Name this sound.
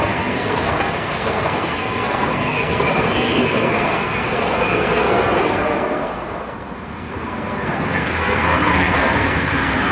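train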